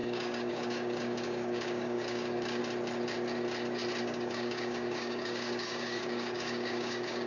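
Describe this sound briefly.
Central Machinery 10-inch benchtop drill press running at 300 RPM as a twist drill bit cuts into mild-steel square tubing: a steady motor hum with a scraping cut on top.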